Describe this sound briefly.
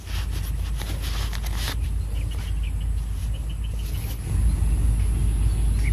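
Outdoor ambience of wind rumbling on the microphone, with faint, scattered bird chirps and a few soft handling clicks.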